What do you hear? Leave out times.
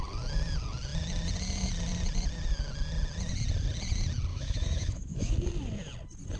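Radio-controlled rock crawler's electric motor and geared drivetrain whining, the pitch rising and falling with the throttle as it crawls over loose dirt, over a low rumble.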